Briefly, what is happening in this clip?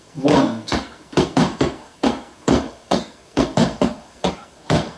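Two wooden drumsticks striking a fabric-covered surface in a 5-against-2 polyrhythm.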